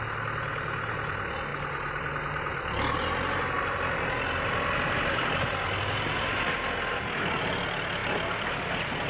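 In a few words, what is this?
tractor engine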